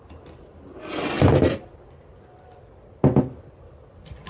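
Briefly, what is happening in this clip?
Handling sounds of a DSLR camera and its quick-release plate being fitted onto a handheld gimbal stabilizer on a wooden table: a string of separate knocks and clicks.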